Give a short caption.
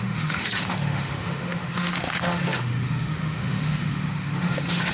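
Gritty grey blocks dipped in a bucket of muddy water and broken apart by hand: water sloshing and splashing, with many short crisp crackles and crunches as the soaked material gives way.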